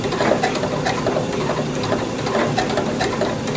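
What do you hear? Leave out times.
Janome MC4900 sewing machine running steadily while stitching a blanket stitch along a quilt's binding, with a rapid, even ticking of the needle over its motor hum.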